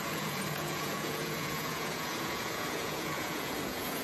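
Märklin H0 model trains running on the layout: a steady rolling rumble of wheels on the track with a low electric motor hum.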